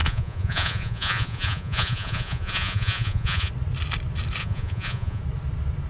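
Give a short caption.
Small craft supplies being handled and rummaged through on a tabletop: an irregular run of light clicks, taps and crinkly rustles in clusters, over a steady low hum.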